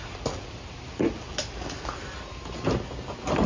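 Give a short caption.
Irregular hard plastic clicks and knocks as a loosened headlight assembly and its bracket are worked free of a car's front end.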